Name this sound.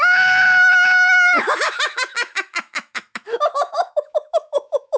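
human laughter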